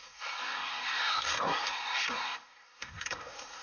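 A cabin's door lock being worked: a small motor whirs steadily for about two seconds, then a few sharp clicks follow as the lever handle is turned.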